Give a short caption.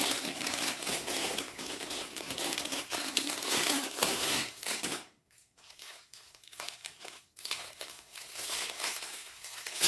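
Plastic packaging crinkling as a strip of sealed plastic bags of diamond-painting drills is handled.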